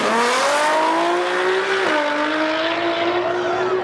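Twin-turbo V6 of a heavily tuned Nissan GT-R drag car at full throttle on a quarter-mile pass. The engine note dips as the car goes by close, climbs, and drops again with an upshift about two seconds in, then pulls on steadily as the car runs away down the strip.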